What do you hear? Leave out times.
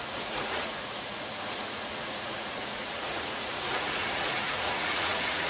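Kärcher electric pressure washer running, its water jet giving a steady loud hiss as it blasts the patio slabs, with the machine's low motor hum underneath.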